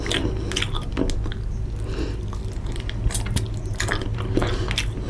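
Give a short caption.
Close-miked chewing of a handful of rice and rohu fish curry eaten by hand, with many short mouth clicks.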